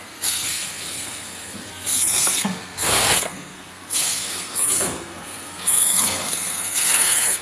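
Pneumatic cylinders and valves on an automatic liquid pouch filling machine cycling: sharp bursts of air hiss about once a second, each cutting off suddenly, over a steady mechanical background.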